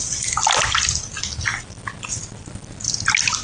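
Hands digging out wet, muddy soil around an eel burrow. There are short scrapes of earth and mud being pulled away about half a second in and again near the end, with little sound between.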